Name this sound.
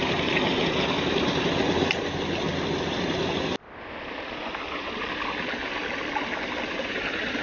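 stream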